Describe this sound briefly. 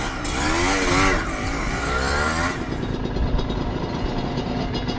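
Two-stroke single-cylinder engine of a Yamaha DT 125 R dirt bike revved up and down several times.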